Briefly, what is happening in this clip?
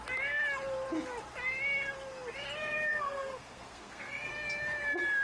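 Kitten meowing repeatedly: four meows.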